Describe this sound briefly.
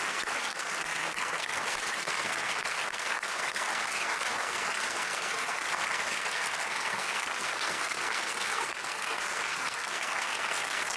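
Audience of a roomful of people applauding: the clapping breaks out all at once and keeps up at an even level without fading.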